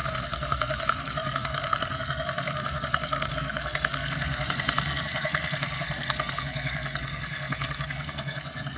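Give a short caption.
Two small flame-eater (vacuum) engines, Bengs Modellbau 'Laura' models with glass cylinders and pistons, running together with a steady, fast, light mechanical rhythm.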